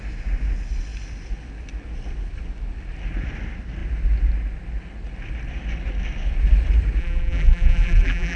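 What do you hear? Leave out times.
Skis sliding and scraping over groomed snow on a downhill run, a steady hiss, with wind buffeting the camera's microphone.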